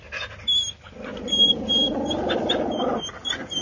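A dog growling, a rough low rumble lasting about two seconds from about a second in, with short high squeaks scattered through it.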